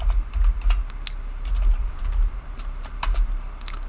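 Keystrokes on a computer keyboard: irregular quick taps as a terminal command is typed, over a low steady hum.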